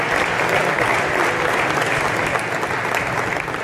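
Audience applauding, a steady clapping of many hands that slowly fades toward the end.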